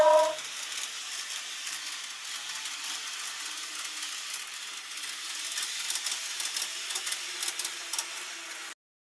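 A loud steady horn-like tone ends about half a second in. A model railway train then runs on the layout's track with a steady whirring hiss, with a run of light clicks near the end, before the sound cuts off suddenly.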